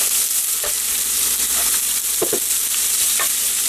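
Freshly added chopped red onion sizzling as it fries in butter and sesame oil in a nonstick pan while a wooden spoon stirs it. There are three light knocks: about a second in, about halfway through, and near the end.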